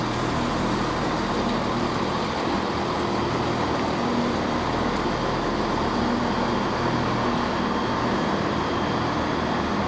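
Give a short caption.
Diesel engines of ScotRail Class 170 Turbostar trains running steadily, a constant low hum with a wavering drone.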